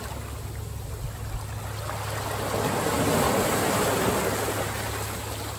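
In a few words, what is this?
ocean surf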